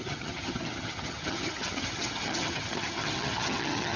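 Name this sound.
water splashing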